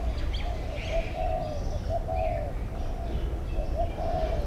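Birdsong: a dove's short, soft cooing notes repeated over and over, with a few brief higher chirps from other birds over a low outdoor rumble.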